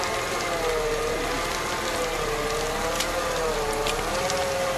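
Lada Niva 4x4 working through deep mud, its engine and drivetrain giving a strained whining tone whose pitch slowly wavers up and down as the car struggles for grip. A couple of sharp clicks stand out partway through.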